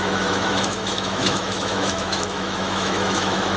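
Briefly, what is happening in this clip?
Paneer being grated on a metal box grater: repeated rasping strokes.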